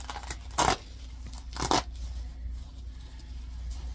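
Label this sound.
packaging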